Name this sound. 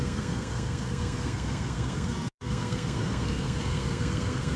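combine harvester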